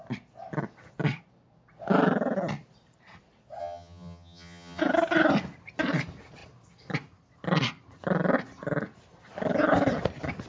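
Miniature pinscher growling in a series of short bursts, about six of them, with brief pauses between.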